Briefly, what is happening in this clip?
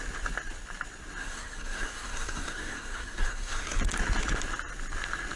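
Mountain bike rolling down loose rocky scree, its tyres crunching over stones and the bike rattling.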